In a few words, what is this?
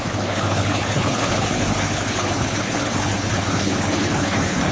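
tractor engine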